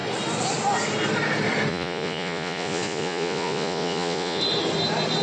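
Busy street ambience: a steady wash of crowd chatter and passing traffic, with faint short high tones near the end.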